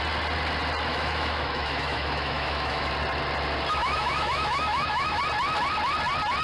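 Vintage tractor engine running steadily under load while pulling a weight sled. From about three and a half seconds in, a fast, rising alarm-like chirp repeats over it, about three or four times a second.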